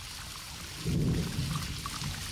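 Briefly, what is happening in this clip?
Rain falling and slowly fading in.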